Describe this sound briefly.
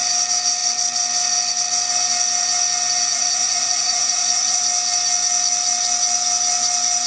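High-speed CNC milling spindle whining steadily as a small sharp cutter engraves into the glass of a beer bottle, a constant high-pitched drill-like tone over a grinding hiss.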